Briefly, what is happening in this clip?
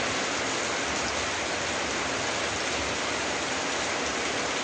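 Steady rain falling on garden plants and wet paving, an even hiss of many drops.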